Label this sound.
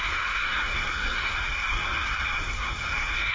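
snow sliding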